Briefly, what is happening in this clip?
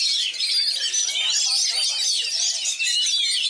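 Oriental magpie-robin (kacer) singing in its cage: a fast, unbroken stream of high, varied chirps and whistles. Other songbirds are singing over it at the same time.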